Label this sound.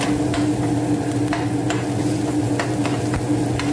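stirring pan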